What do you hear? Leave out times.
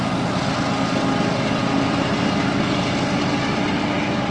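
Freight train passing while climbing a grade: diesel locomotives working hard under the steady rumble and hiss of wheels on rail.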